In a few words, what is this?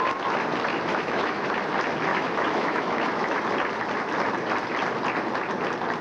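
audience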